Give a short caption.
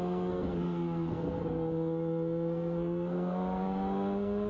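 Yamaha R6 sportbike's inline-four engine running at high revs on track, over a steady rush of wind noise.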